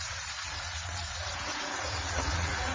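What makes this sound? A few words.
deep frying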